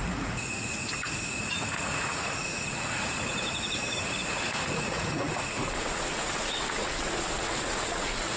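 Insects, such as crickets, chirping: steady high-pitched calls with a short fast trill about three seconds in, over an even background hiss.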